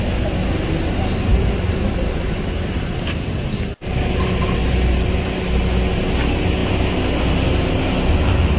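Steady low rumble of outdoor background noise. It cuts out for an instant about four seconds in, where two recordings are spliced together.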